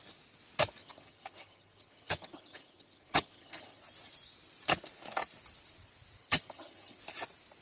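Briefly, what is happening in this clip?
A blade chopping into the stalks of an oil palm.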